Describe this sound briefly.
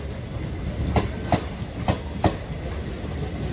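Engine-less multiple-unit passenger train running past at speed: a steady wheel-on-rail rumble with a sharp clickety-clack as the wheels cross rail joints.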